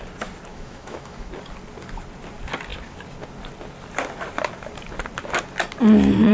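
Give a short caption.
Plastic food trays and their wrappers crinkling and clicking as they are handled and opened.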